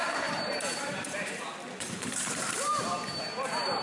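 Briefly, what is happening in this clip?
Voices of people talking in a large sports hall, with scattered thuds of fencers' feet on the piste and wooden floor.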